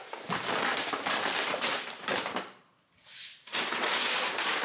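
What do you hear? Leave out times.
Brown paper grocery bags rustling and crinkling in rapid bursts as groceries are handled and unpacked from them.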